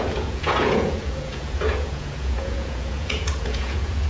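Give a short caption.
Trowel scraping and spreading perlite plaster on a wall in four strokes, the first two loudest.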